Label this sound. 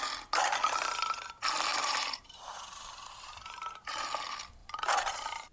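lion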